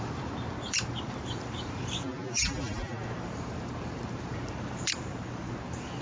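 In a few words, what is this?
woodpecker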